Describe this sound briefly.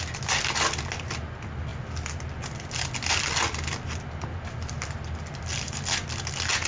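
Foil trading-card pack wrappers being torn open and crinkled in three short bursts, over a steady low hum.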